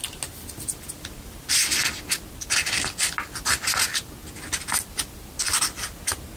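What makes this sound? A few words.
paper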